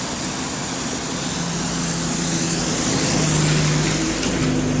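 Bus AL ENL74 pulling in close alongside, its diesel engine note growing louder as it nears. A hiss of tyres on the wet road swells and rises in pitch as it passes.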